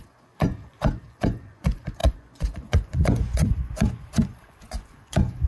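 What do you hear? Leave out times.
Kitchen knife cutting up a raw guinea fowl on a wooden cutting board.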